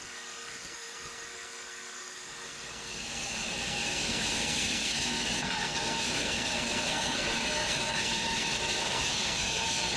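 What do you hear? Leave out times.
Bandsaw sawmill running, its engine and band blade making a steady mechanical hum.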